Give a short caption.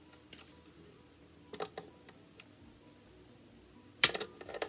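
Irregular small metal clicks and taps of locking pliers working at the receiver cover pin of an SKS rifle.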